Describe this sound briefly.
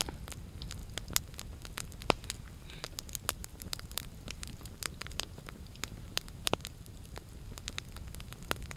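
Wood campfire crackling, with irregular sharp pops and snaps over a steady low rumble.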